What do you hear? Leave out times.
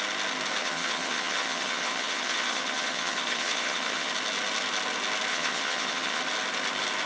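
Homemade Quorn tool and cutter grinder running. Its motor spins an 80-grit disc wheel in a steady whir with several even tones while a parting tool bit is ground against the wheel.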